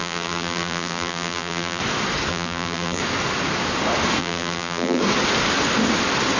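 Steady rain, with a few faint drop ticks. About four and a half seconds in, a low rumble of distant thunder swells and rolls on to the end.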